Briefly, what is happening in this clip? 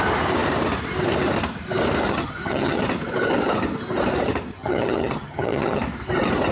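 Amtrak Empire Builder passenger train passing at speed. The lead diesel locomotive's multi-chime air horn sounds a few short blasts.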